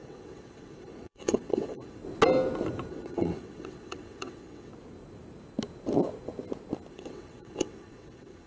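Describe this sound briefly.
A .177 air rifle firing at rats: a few sharp cracks.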